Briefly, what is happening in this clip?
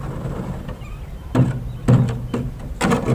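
Irregular knocks and scrapes, coming singly or in small clusters with short pauses between them.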